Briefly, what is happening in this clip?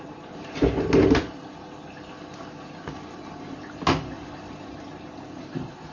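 Whirlpool FreshCare+ front-loading washing machine in its wash phase: a steady hum with several single thuds from the drum.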